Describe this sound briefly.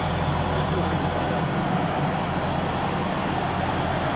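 Kaiser S2-4 walking excavator's diesel engine running steadily as the machine drives slowly on its wheels.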